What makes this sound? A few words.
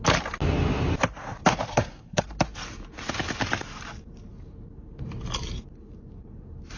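foil tray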